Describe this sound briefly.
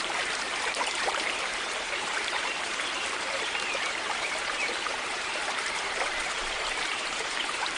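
Steady running water like a flowing stream, an even rushing with a few faint high chirps over it.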